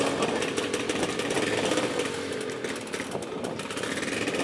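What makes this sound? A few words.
motorcycle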